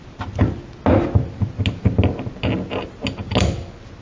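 Steel mill parts, a slotted castle nut and a dial flange, being handled and set down on a wooden workbench: a string of sharp knocks and clinks, the loudest about a second in.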